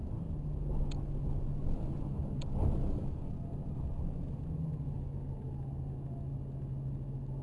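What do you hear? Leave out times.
Inside an Orion VII Next Generation hybrid city bus as it slows and stands at a stop. The drivetrain gives a steady low hum.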